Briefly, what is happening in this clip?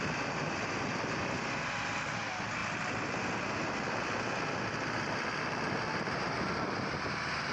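Tractor engine running steadily and loudly, close by.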